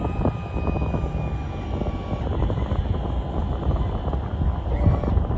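Wind buffeting an outdoor microphone in an uneven low rumble, with a faint high whine that drifts slightly down in pitch and fades out about two and a half seconds in.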